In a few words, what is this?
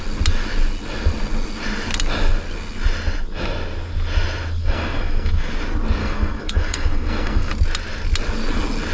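breathing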